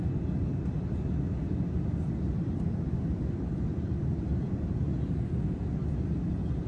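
Steady low rumble of a Boeing 787-9 in descent on approach, heard inside the cabin from a seat over the wing: Rolls-Royce Trent 1000 turbofans and airflow.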